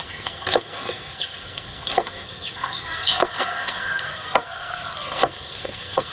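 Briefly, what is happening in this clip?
Wooden pestle pounding shallots and lemongrass in a wooden mortar.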